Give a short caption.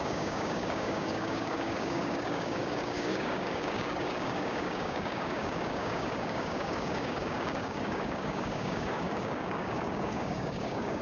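Motorcycle engine running at a fairly steady pitch under a dense rush of wind and road noise, heard from the rider's own bike.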